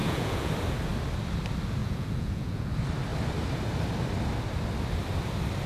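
Sea surf washing steadily on the shore, with wind rumbling on the microphone.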